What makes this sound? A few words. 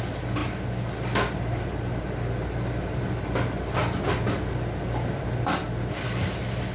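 knocks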